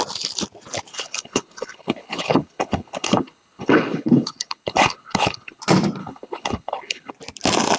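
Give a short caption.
Crinkling and tearing of the foil and cellophane wrappers on 2016 Bowman's Best trading-card packs and mini-boxes as they are unwrapped and handled, in irregular bursts of crackle.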